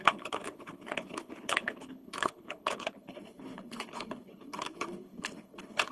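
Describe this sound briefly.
Irregular small clicks, taps and rustling from objects being handled, with some tearing and crinkling sounds.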